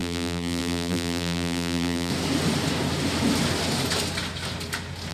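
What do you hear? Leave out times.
Scrap iron clanking and crashing in irregular bursts as an excavator's lifting magnet picks up and drops loose metal, with the excavator's engine running steadily underneath.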